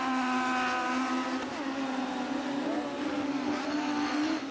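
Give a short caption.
Autocross race cars' engines running hard at high revs, the pitch rising and falling as they accelerate, lift and shift gears.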